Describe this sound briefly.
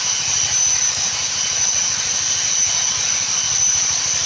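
A steady, high-pitched insect drone over an even hiss, with a low rumble underneath.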